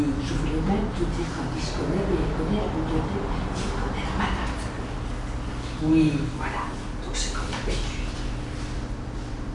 Brussels, Rue de Rome, at the library